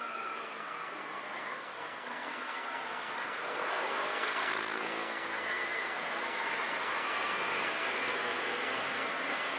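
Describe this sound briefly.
Road traffic through a street intersection: motor scooters, cars and a bus drive past, their engines rising and falling in pitch.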